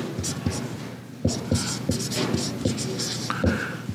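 Felt-tip marker writing on paper: faint scratching strokes with a series of light ticks as the tip meets the sheet.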